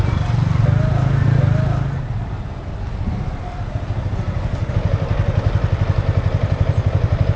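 Motorcycle engine running close by, with a low, even putter that becomes a rapid, regular pulsing in the second half.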